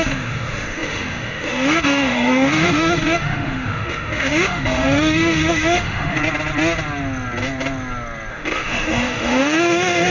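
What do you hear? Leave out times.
Dirt bike engine heard from the rider's helmet, revving up and dropping back over and over with the throttle, with several louder surges of acceleration.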